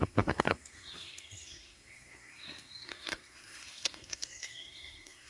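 A quick clatter of knocks and rustles in the first second, then faint, scattered songbird calls.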